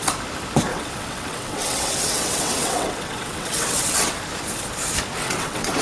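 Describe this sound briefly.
Cotton-gloved hand rubbing and brushing across a cardboard box in several short strokes.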